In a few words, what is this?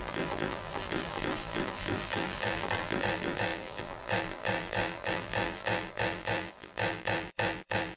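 hammer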